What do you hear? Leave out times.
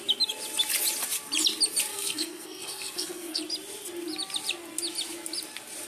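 Domestic chickens calling while they feed: a hen clucking low and repeatedly under a steady stream of short, high peeps from young chicks, with a few sharp taps along the way.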